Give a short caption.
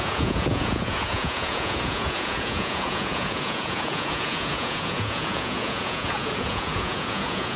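Waterfall: a loud, steady rush of falling water, an even roar with no breaks.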